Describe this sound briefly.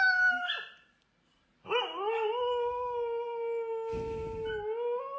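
Husky howling: two short rising yowls.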